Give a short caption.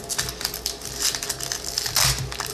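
Foil wrapper of a baseball card pack crinkling and tearing as it is pulled open by hand.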